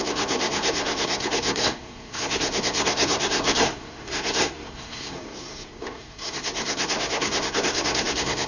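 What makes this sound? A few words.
steel wool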